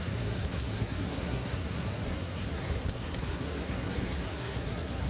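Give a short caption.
Wood fire burning in a metal fire pit: a steady low rushing with a few sharp crackles scattered through it.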